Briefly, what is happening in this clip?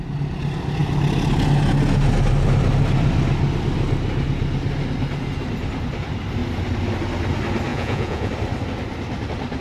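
Passenger train passing close by at speed.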